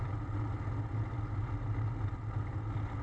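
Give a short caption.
Ultralight aircraft engine running at low power.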